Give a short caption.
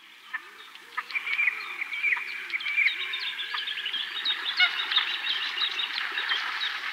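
Forest ambience of birds chirping, many short calls overlapping, fading in after a moment of silence, with softer wavering low calls beneath.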